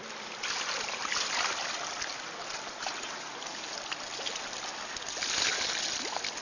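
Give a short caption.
Flowing stream water close by.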